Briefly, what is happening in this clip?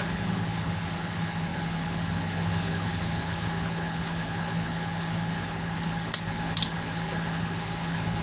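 Plastic parts of a feature phone's housing clicking as the circuit board and frame are pressed together by hand.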